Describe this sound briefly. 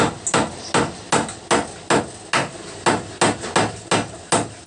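Claw hammer driving a nail into a wooden slat.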